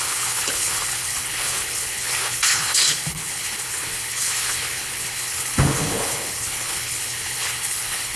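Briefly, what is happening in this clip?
Pot of chicken soup at a rolling boil, a steady bubbling hiss. A few sharp clinks and knocks cut through it.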